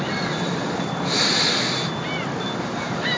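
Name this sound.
breathing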